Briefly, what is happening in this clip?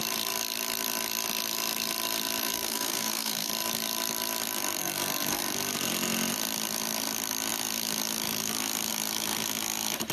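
Impact wrench running on a two-jaw puller's forcing screw, pulling the front ball bearing off a 15 hp electric motor's shaft.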